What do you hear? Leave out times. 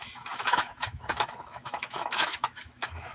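Packaging being handled while a wireless mouse is unboxed: crinkling plastic and rustling with quick clicks.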